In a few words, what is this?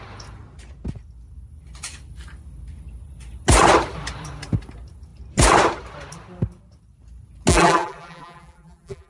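gunshot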